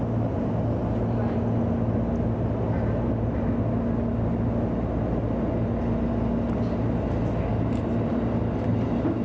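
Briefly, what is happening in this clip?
JR East E233 series electric train heard from the cab as it runs slowly along the track: a steady rumble with a constant low hum and a few faint clicks.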